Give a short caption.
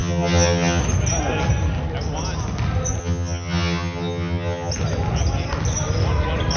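Basketball game play in a gym: a ball being dribbled on the hardwood floor, with sneakers squeaking and voices calling out across the echoing hall.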